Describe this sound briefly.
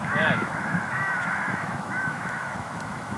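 A steady background chorus of bird calls, many overlapping calls at once. Under it are dull thuds of a horse's hooves on the sand arena, and a few sharp knocks.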